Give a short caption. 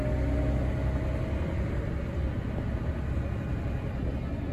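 A 1990s city bus on the move, heard from inside the passenger cabin: a steady low engine and road rumble with a faint whine that rises and falls in pitch.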